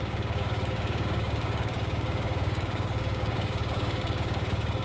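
Tractor diesel engine running steadily with an even, fast pulse, turning a farm machine's belt pulley through a driveshaft.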